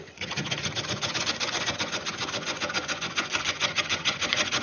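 White radish (mooli) being grated by hand on a metal box grater: quick, even, rasping strokes.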